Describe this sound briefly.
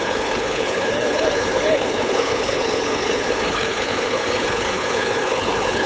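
Small electric wheat cleaning machine running steadily: motor hum and whir with grain rushing through the sieve and pouring out of the chute.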